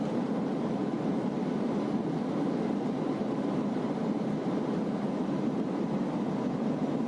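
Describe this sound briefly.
Steady in-flight noise inside an Airbus A330-based Voyager tanker: an even rush of air and engines with no distinct tones.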